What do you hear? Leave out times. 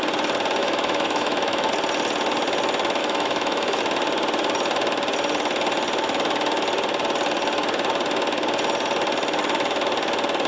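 Film projector running: a steady mechanical whirr and clatter with a constant hum that does not change for the length of the reel.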